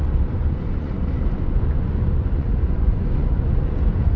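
Steady road and engine rumble inside a moving car's cabin at highway speed.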